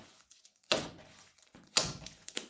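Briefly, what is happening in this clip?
Thick glittery slime squeezed and poked by fingers.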